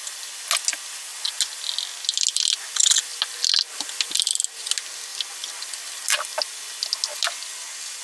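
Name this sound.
leather handling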